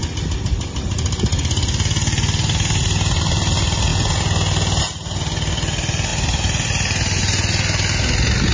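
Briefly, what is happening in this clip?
Small gas engine of a pressure washer starting and running steadily.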